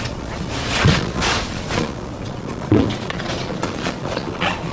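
Rustling of packaging and handling of a pair of sneakers, with a few soft knocks as the shoes are moved and set down on the cardboard box.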